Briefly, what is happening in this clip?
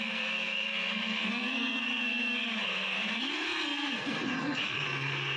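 FPV quadcopter's brushless motors and propellers whining as heard from the onboard camera, the pitch rising and falling with the throttle.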